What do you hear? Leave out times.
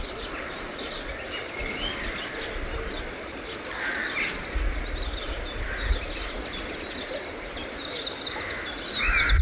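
Small birds singing and calling, with rapid high trills repeating throughout over a faint steady outdoor background.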